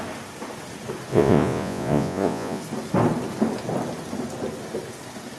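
Thunderstorm: rolling thunder over steady rain, with two loud peals about two seconds apart, each rumbling away.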